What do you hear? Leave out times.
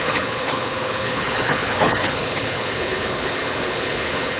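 Bridgeport VMC-1000 CNC vertical machining center running, its spindle turning at 4000 RPM with a steady whine and hum.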